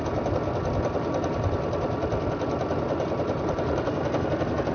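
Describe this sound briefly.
Brother LX27NT electric home sewing machine running steadily at speed, its needle and feed making a fast, even clatter as it sews a decorative stitch through cotton cloth.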